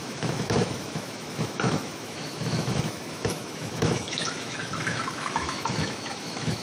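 Coffee poured from a ceramic pot into a ceramic cup, a faint trickle. A few light knocks come first as the pot is picked up.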